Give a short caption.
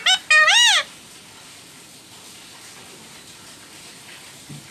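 Caged Alexandrine parakeet giving short, loud, shrill calls.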